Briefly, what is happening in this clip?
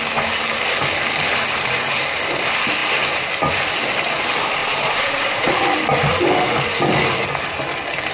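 Minced meat (qeema) sizzling steadily as it fries in a nonstick pan.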